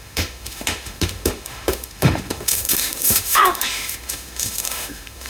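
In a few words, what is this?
football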